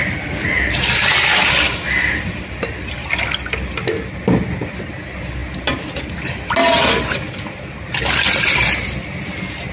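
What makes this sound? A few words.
cooking pot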